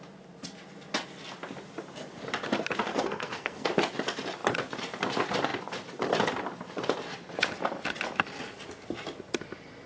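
Brown paper grocery bag crinkling and rustling as a kitten scrambles about inside it, with claw scrabbles and light knocks. The rustling is sparse at first, busiest through the middle, and thins to scattered taps near the end.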